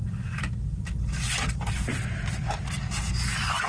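A sheet of cardstock rustling and sliding over a paper trimmer and cutting mat as it is positioned, growing louder near the end.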